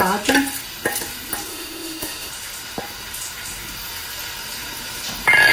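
Chopped onion sizzling softly in hot olive oil in a stainless steel pot while a wooden spoon stirs it. There are a few light knocks of the spoon against the pot, then a louder clatter near the end.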